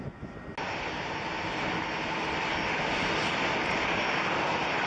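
Boeing 777-200ER's twin jet engines running as the airliner taxis: a steady jet whine and rush that comes in abruptly about a second in and grows slightly louder.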